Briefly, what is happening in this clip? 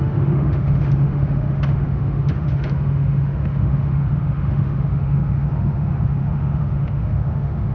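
Boeing 737 turbofan engines at taxi power: a steady low hum over a broad rush that holds at an even level.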